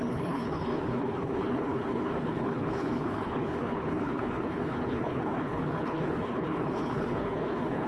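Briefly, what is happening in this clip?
Steady road noise heard from inside a moving car's cabin: a continuous engine drone with tyre rumble on asphalt, unchanging throughout.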